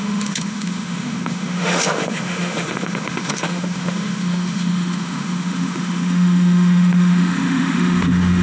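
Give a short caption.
Two road vehicles passing close by.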